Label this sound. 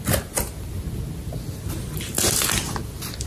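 slime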